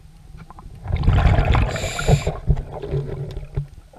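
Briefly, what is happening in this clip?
Water sloshing and rushing against a camera held at and under the water's surface.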